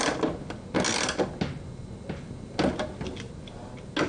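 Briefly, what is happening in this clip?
Ratchet wrench rasping and clicking as the gear case mounting screws are tightened.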